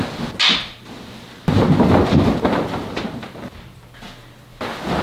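A duvet being shaken out and spread over a bed: the fabric rustles and swishes in several bursts, the longest and loudest about two seconds in, with a shorter one near the end.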